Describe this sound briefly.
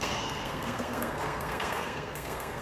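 Badminton rackets striking a shuttlecock during a doubles rally.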